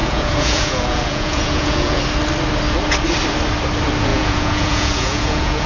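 Steady low rumble of a vehicle running nearby, with a faint even hum through the middle and distant voices in the background.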